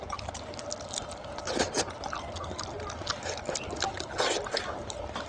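Wet eating sounds: fingers squishing oily rice and curry and pulling meat off a curried goat's head, with many short wet clicks and chewing smacks.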